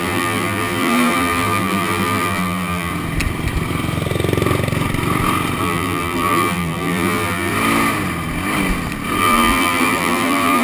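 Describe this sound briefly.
ATV engine under way on soft sand, its pitch rising and falling repeatedly as the throttle is opened and eased.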